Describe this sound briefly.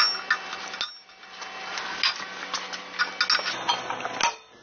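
Side cutters clicking and clinking against a steel wheel rim while the old rubber valve stem is cut out of the valve hole in small pieces. The clicks come irregularly, and several leave a short metallic ring.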